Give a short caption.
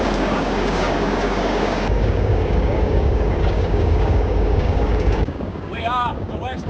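A busy, echoing station-entrance hubbub.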